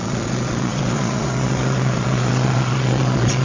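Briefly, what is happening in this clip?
Narrow-gauge steam train passing.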